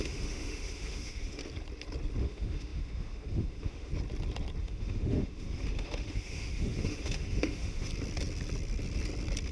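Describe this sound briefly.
Mountain bike ridden fast down a dirt forest trail.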